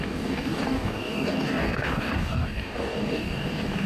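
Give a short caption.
Mountain bike ridden over a dirt singletrack trail: tyres rumbling on the dirt and the bike rattling and knocking over bumps, under wind buffeting an action camera's microphone that has no windscreen.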